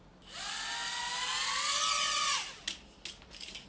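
Small electric motors of a caged mini toy quadcopter whining as it powers up and flies, the pitch rising gently for about two seconds before it drops and the motors cut out abruptly. A few light knocks follow near the end.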